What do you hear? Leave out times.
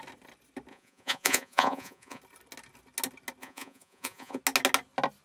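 Rubber mallet tapping a 3D-printed plastic end piece onto carbon fibre tubes: short dull knocks in quick groups of a few blows, because the part is a really tight fit.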